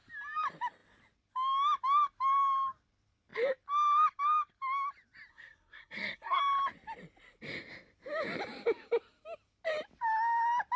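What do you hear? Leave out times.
A woman's high-pitched, squeaky laughter in breathless fits: runs of short rising-and-falling squeals, several in quick succession, broken by wheezing, gasping breaths.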